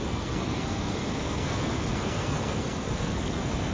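Ocean surf breaking and washing over rocks: a steady, loud rush of water.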